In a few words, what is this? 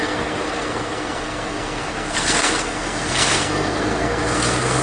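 fire truck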